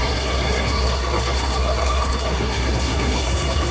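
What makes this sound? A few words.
freight train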